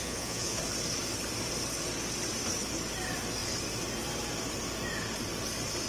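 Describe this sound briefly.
Potato slices frying in hot oil in a pan, a steady sizzle.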